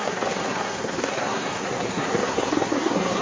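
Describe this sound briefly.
V-22 Osprey tiltrotors hovering and landing in helicopter mode: a steady, loud rush of rotor and turbine noise with a thin high whine on top, swelling several times.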